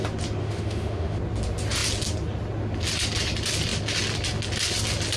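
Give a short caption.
Hands gathering long braided hair into a ponytail.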